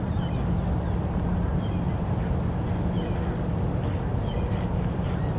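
A distant engine running steadily, a constant low hum over a broad rumble, with faint short high chirps every second or so.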